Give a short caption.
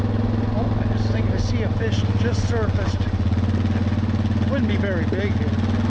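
ATV engine running steadily at an even, low pitch.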